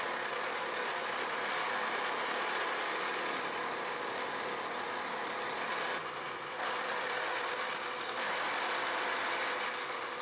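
Vertical milling machine taking a facing cut with a three-fluted carbide face mill across a metal block held in a vise: a steady, loud cutting noise with a constant hum, easing briefly a little past halfway.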